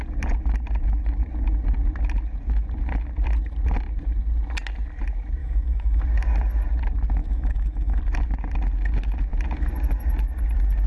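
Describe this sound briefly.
Mountain bike riding over a dirt singletrack: a steady low rumble of wind and trail vibration on the camera microphone, with frequent sharp clicks and rattles from the bike and tyres over bumps and stones.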